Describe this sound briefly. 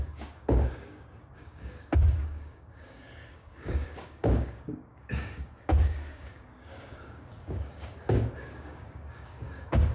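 Thuds of a person doing burpees on an exercise mat over a hard floor.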